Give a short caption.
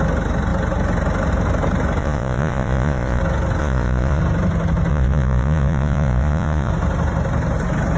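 New Holland tractor's diesel engine running steadily while its hydraulic boom mower arm is swung and raised.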